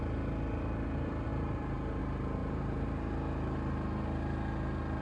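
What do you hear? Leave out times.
Yamaha Grizzly 700 ATV's single-cylinder four-stroke engine running at a steady, even speed, with no revving.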